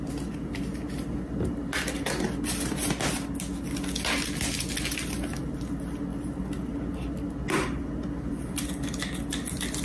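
Sparse light knocks and clicks of a garlic powder container being worked to free powder that has hardened and caked inside, with one sharper knock late on.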